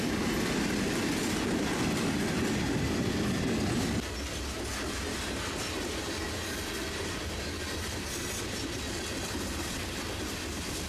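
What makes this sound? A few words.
freight train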